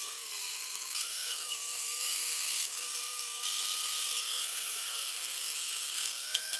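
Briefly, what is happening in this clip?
Angle grinder with a Scotch-Brite-type abrasive disc scrubbing rust off steel plate: a steady motor whine over scouring hiss, its pitch wavering as the disc is pressed into the work.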